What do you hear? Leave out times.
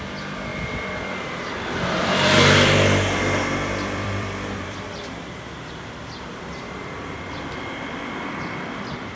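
Street ambience with cars passing close by.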